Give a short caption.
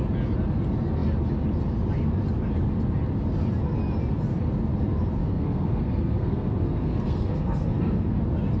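Steady cabin noise inside an Airbus A320neo in flight: an unbroken drone of airflow and CFM LEAP-1A engine noise, deepest in the low end, with a faint steady tone on top.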